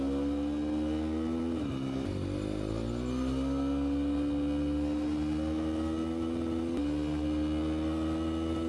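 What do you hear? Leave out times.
Dirt bike engine under way, its revs climbing and falling back again and again as the rider rides on.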